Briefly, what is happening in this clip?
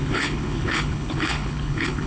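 A mouthful of raw Richmond Green Apple cucumber being chewed.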